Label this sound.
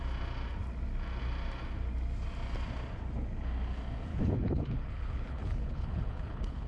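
wind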